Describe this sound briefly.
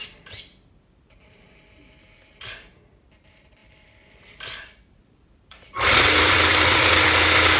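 HBX Spectre 1/14 4WD RC truck's brushed electric motor and geared drivetrain revving with the wheels spinning freely in the air: a whine that rises and falls with each throttle pull.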